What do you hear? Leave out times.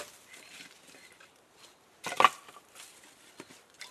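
A person moving and working in dry leaf litter among stones.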